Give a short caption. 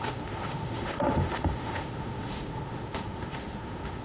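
A few scattered clinks and knocks of metal tongs and a stainless skillet as sauced pasta is tossed and lifted in the pan.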